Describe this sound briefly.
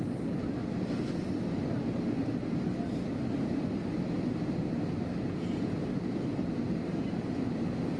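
Steady cabin noise aboard an Airbus A320-233 on approach: the IAE V2500 engines and the airflow past the fuselage make an even, unbroken low rumble.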